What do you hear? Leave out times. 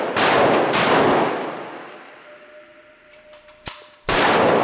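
Rifle shots fired from several shooters along a firing line, each sharp crack trailing off in a long echo.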